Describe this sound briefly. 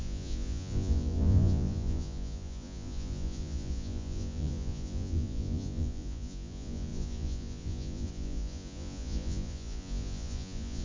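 Thunderstorm: rain falling steadily throughout, with low rumbles of thunder rolling in and out.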